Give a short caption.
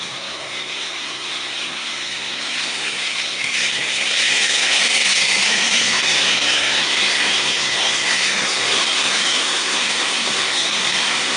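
Model railway trains running on the layout, with the steady whirr of the locomotive motors and the running of the wagons' wheels on the track.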